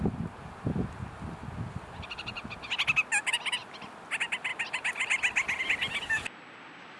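Antipodes parakeet giving a rapid chattering call, a fast run of harsh notes at about seven a second, in two bouts that stop suddenly about a second before the end. A few low thumps come before the chatter.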